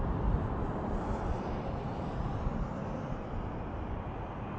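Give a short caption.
Jet engine noise of airliners on final approach.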